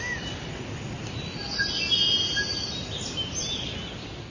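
Nature ambience of assorted bird chirps and short whistles over a steady hiss, swelling in the middle and fading out near the end.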